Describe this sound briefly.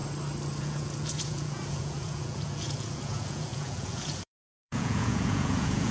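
Steady low motor hum with a few faint clicks.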